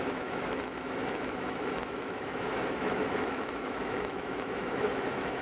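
Steady noise of a car driving along a road, heard from inside the car: an even rumble of tyres and engine with no sudden events.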